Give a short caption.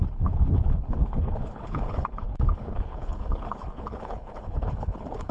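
Mountain bike rolling fast over loose, rocky singletrack.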